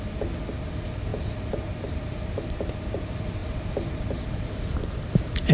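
Whiteboard marker writing on a whiteboard: faint short strokes, over a faint steady hum.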